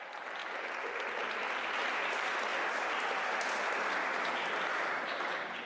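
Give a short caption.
Audience applauding after a performance. It opens with two loud, high cheering calls.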